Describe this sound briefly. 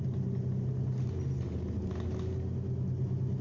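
New Flyer XN40 natural-gas city bus driving, heard from inside.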